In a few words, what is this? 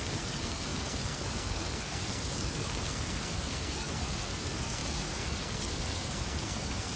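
thunderstorm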